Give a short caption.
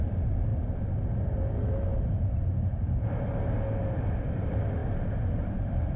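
Wind rushing over a riding microphone with a Yamaha NMAX 155 scooter's engine running underneath as it travels along the road.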